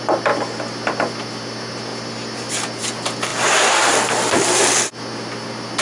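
Wooden boards and an adjustable wooden mold handled on a wooden worktable: a few light knocks, then about a second and a half of loud sliding and rubbing about three and a half seconds in that stops abruptly, and one more knock.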